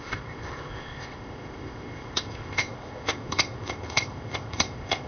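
A run of sharp little clicks, about three a second, starting about halfway in, from the emergency lighting unit as hands work at its circuit board. A faint steady hum lies underneath.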